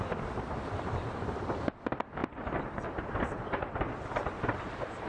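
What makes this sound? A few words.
fireworks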